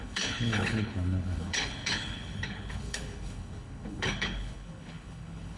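Hands handling an antique globe in its stand: about seven light, sharp knocks and clicks on the rings and frame, some with a faint metallic ring, stopping about four and a half seconds in.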